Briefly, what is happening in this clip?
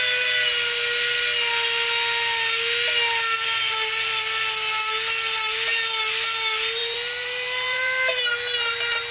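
Dremel rotary tool running at high speed with a sanding bit on carved wood: a steady high whine that wavers and dips in pitch as the bit is pressed into the wood, with a quicker rhythmic wobble through the long middle stretch.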